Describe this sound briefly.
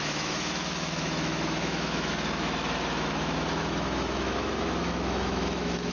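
Loaded log truck's engine running steadily and loudly under load.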